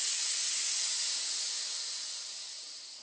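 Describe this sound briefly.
Air hissing out of a dirt bike tire's inner tube through the valve stem with its valve core removed.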